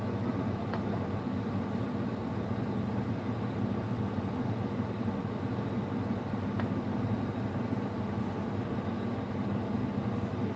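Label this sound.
motor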